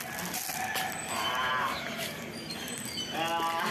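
A faint animal call, one short wavering cry about one and a half seconds in, over light rustling and handling noise; PANN takes it for a farm animal such as a cow.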